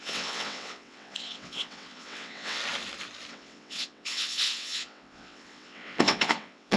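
An aerosol spray can hisses in two short bursts about three and a half seconds in as cleaner is sprayed on gunky safe-lock parts. A few sharp knocks and clicks follow near the end.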